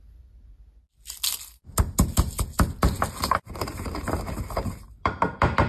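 Wooden pestle pounding dried red chili flakes and seeds in a wooden mortar: a run of sharp, crackling strikes about five a second, a stretch of grinding and crushing in the middle, then another quick run of strikes near the end.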